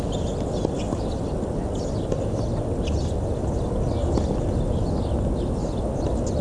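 Outdoor ambience: a steady low rumble with faint, scattered high ticks and chirps over it.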